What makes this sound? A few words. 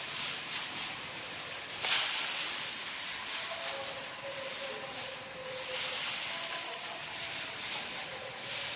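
straw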